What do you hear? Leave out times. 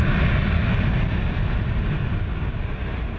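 Fighter jets flying past overhead.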